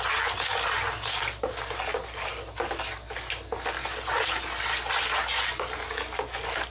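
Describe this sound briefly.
Plastic spoon stirring oil and ethanol in a plastic basin: the liquid sloshes and the spoon rubs and scrapes in quick, irregular strokes.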